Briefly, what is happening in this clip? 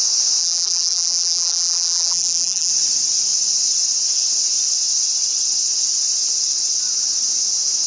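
Dense chorus of cicadas, a continuous high-pitched hiss that holds steady without pause.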